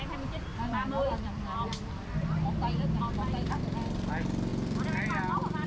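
A motor vehicle's engine running close by: a steady, rough, low drone that gets louder about halfway through and holds steady, under a few brief spoken words.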